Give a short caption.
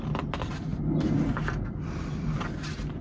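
Pages of a photo book being turned and handled by hand: faint, scattered paper rustles and light brushing.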